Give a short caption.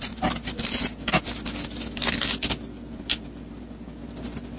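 Crinkling and rustling of a thin packet handled by hand.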